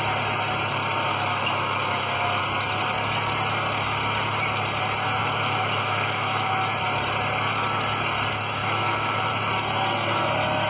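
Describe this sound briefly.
Ford 3500 tractor's three-cylinder engine running steadily.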